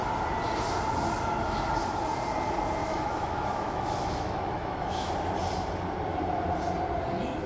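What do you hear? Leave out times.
Interior running noise of a C751B metro train in motion: a steady rumble of wheels on rail with an electric motor whine, heard inside the carriage.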